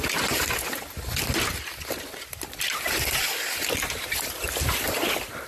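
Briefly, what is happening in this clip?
Dry branches and undergrowth rustling and snapping as someone forces a way through a thicket, a run of irregular sharp crackles and brushing noises.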